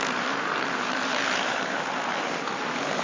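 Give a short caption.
Several sport quad bikes (ATVs) riding hard, their engines revving up and down in pitch as the riders work the throttle.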